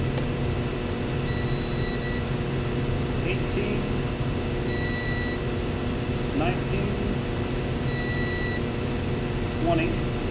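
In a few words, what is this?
multimeter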